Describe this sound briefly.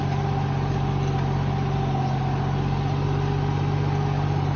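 John Deere 5050D tractor's three-cylinder diesel engine running steadily under load, pulling a disc harrow.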